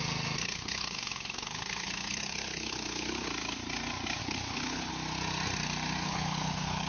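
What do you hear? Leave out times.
Riding lawn tractor's small engine running under load off-road, its pitch and level shifting with the throttle.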